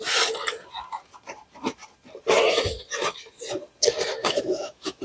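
Paper towel being rubbed across the oily metal gasket surface of an intake manifold, in a few short wiping strokes with pauses between them.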